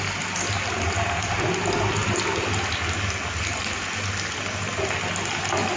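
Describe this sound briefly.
Sabudana vadas deep-frying in hot oil.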